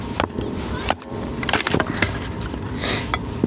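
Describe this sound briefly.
Firewood being split by batoning: a fixed-blade bushcraft knife driven down through a split with strikes from a wooden baton, giving sharp, irregular wood knocks in quick runs. A low steady rumble sits underneath.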